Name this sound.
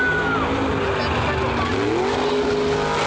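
race car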